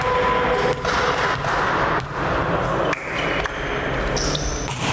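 Volleyball rally in a sports hall: the ball is struck several times, each hit a sharp slap that echoes in the hall, over a steady background din. Short high squeaks, like sports shoes on the court floor, come near the end.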